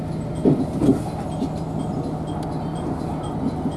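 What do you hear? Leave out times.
KiHa 187 diesel railcar of the Super Oki limited express, heard from inside at the front, rolling slowly into a station: a steady low engine hum.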